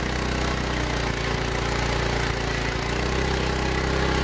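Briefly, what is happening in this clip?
Table saw with a large circular blade ripping santol-wood planks into boards: a steady, loud machine drone that dips in pitch a few times as the blade cuts.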